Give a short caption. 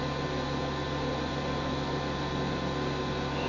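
Steady electrical mains hum with a layer of hiss, unchanging throughout, with no other sound on top.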